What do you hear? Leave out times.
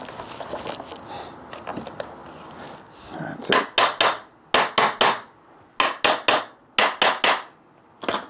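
Hammer blows on the timber parts of a wooden foot stool, knocking its joints together during assembly.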